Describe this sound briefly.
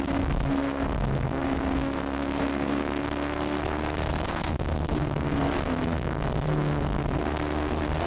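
Katech-built V8 of a C6 Corvette Z06 race car at high revs under throttle, heard from inside the cockpit.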